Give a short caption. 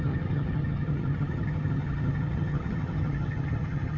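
Old rat-rod pickup's engine idling steadily through its side-exit exhaust.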